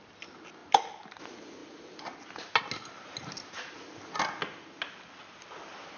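Light metallic clinks and clicks as steel connecting rods and their bearing shells are handled. There are a handful of sharp ones, the loudest about half a second in.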